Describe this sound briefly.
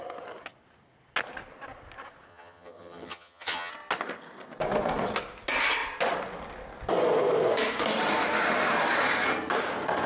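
Skateboard wheels rolling on concrete and asphalt, broken by sharp clacks of the board popping and landing.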